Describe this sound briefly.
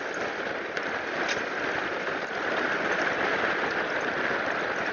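Steady rushing hiss of a flowing river.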